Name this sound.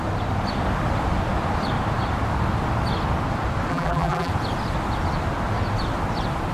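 traffic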